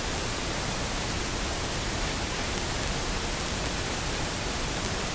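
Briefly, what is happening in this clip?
Steady hiss of static across the whole range, with no tones or distinct events: recording noise.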